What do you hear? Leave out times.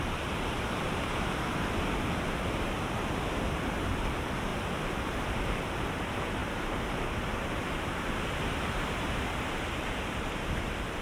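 Ocean surf breaking on a beach, heard as a steady, even wash of noise with no single crash standing out.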